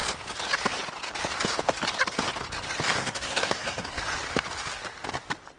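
Skis sliding over snow: a steady scraping hiss with many irregular crunching clicks, which fades away about five seconds in as the skier comes to a stop.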